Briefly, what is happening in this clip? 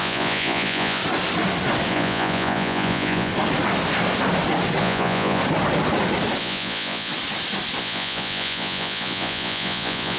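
GWR steam locomotive working hard, heard from an open carriage window behind it: fast exhaust beats over a steady hiss of steam.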